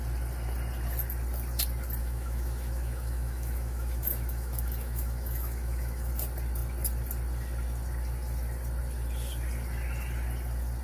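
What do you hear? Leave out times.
Sparse faint clicks and ticks of a lock pick working the tapered pin tumblers of a Carbine padlock.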